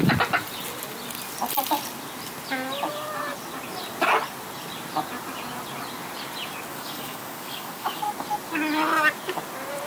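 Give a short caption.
A flock of domestic chickens clucking on and off in short, scattered calls, with a few sharp taps among them.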